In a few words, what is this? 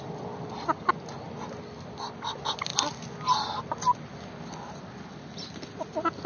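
chicken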